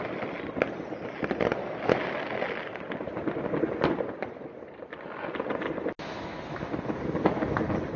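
Fireworks going off across the city: a continuous crackle of many scattered pops and bangs over a steady hiss, with one much louder bang near the end.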